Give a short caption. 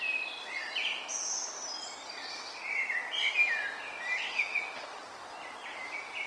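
Woodland songbirds singing.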